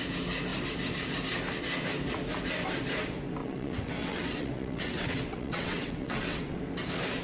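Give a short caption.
Commercial kitchen background noise.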